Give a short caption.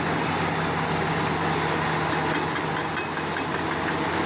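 Heavy diesel engine of earthmoving machinery running steadily, with runs of clanking.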